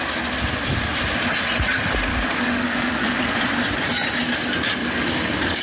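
British Rail Class 37 diesel locomotive passing close by, its English Electric V12 diesel engine running with a steady drone, and wheels clicking over the rails.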